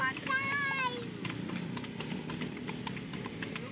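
A horse's hooves striking a paved road in a steady clip-clop as it pulls a kalesa, a Philippine horse-drawn carriage, at a walk or trot.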